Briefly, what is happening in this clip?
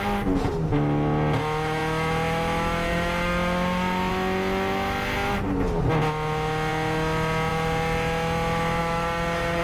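Honda EG Civic track car's engine heard from inside the cabin under hard driving: the revs climb through the gears with a sharp break at each upshift.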